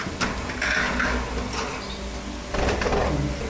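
A few faint clicks and rattles of a wire birdcage being handled.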